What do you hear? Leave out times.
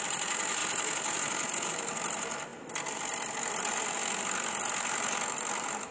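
Wood lathe turning, a gouge cutting into the spinning wooden blank: a loud rasping hiss of shavings with a fast regular pulsing. It breaks off briefly a few times as the tool lifts from the wood and goes back in.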